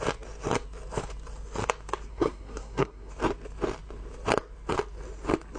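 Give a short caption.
Clumps of crushed ice being bitten and chewed close to the microphone.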